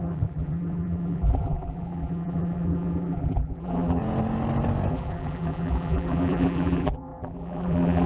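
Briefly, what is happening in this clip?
Ford Focus ST225's turbocharged five-cylinder engine pulling under load on track, its note climbing slowly with revs and falling away in several short breaks.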